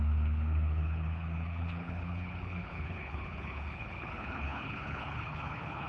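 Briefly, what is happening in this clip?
Fire department tiller ladder truck's diesel engine pulling out of the station.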